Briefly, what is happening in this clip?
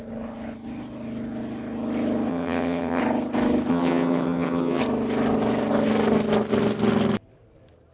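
A single radial-engined propeller warplane flying low toward and past close by, its engine note growing steadily louder until it is very loud.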